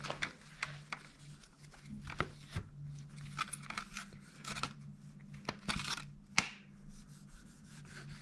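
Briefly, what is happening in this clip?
Hands working a vinyl decal and the plastic body panel of a pit bike: irregular rubbing, rustling and scraping, with sharp little clicks, over a steady low hum.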